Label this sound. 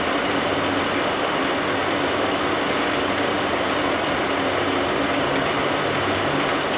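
background noise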